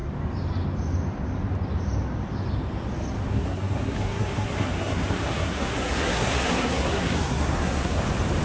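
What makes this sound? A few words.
ambient noise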